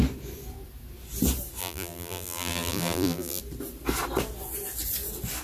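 A cardboard album package being handled on a wooden desk: several sharp taps and knocks, the loudest two close together about two and a half seconds in, with light rustling of card and paper between them.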